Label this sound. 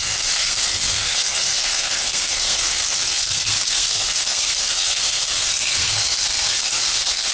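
frying chicken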